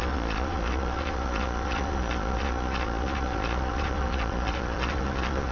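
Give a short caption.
Narrow-gauge steam locomotive running.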